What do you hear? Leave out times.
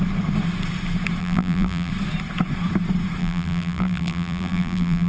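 Wind and rushing water around an Albacore sailing dinghy moving fast, heard through a waterproof camera housing, with scattered ticks.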